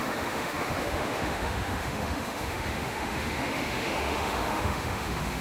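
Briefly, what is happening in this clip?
Street traffic noise: a steady wash of vehicles passing, swelling and fading.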